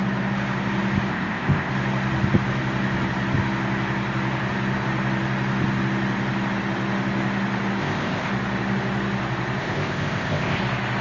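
Vintage Diehl 16-inch table fan running steadily: a low electric hum from its motor under an even rush of air from the spinning blades.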